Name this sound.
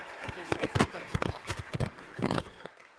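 applause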